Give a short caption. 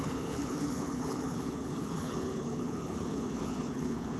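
A field of dirt track race cars running together around the oval, their engines blending into one loud, steady drone whose pitch wavers as cars accelerate and ease off through the turns.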